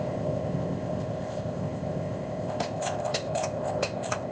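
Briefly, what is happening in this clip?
A circa 1939–40 General Electric T-78218 top-mount ceiling fan running on high speed, about 180–190 RPM: its shaded-pole motor gives a steady hum, with air noise from the two blades.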